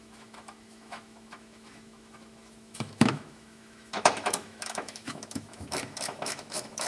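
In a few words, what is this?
ratchet wrench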